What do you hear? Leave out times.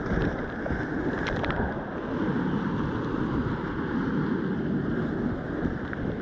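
Loud, steady roar of big whitewater rapids in high flow, heard from a kayak running them, with water and air rushing over the helmet camera's microphone.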